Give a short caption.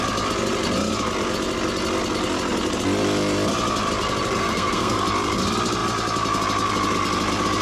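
Two-stroke dirt bike engine running under load, its revs rising and falling with the throttle throughout.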